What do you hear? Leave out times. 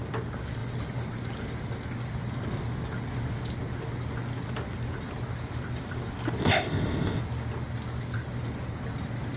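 Steady rain and wind noise with scattered faint drip ticks, and a steady low hum underneath.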